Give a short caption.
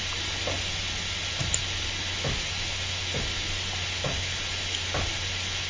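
Computer mouse clicking.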